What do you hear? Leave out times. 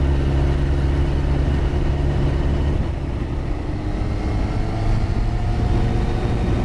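Yamaha YZF1000R Thunderace's inline-four engine accelerating on the road, its pitch climbing several times and dropping back at each gear change, over a dense steady rumble.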